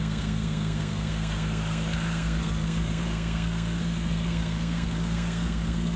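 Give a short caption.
Car engine and road noise heard from inside the cabin while driving.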